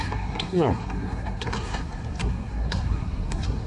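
A mouthful of raw scallion bulbs being chewed: small irregular crunching clicks over a low steady rumble. A short vocal sound with a falling pitch comes about a second in.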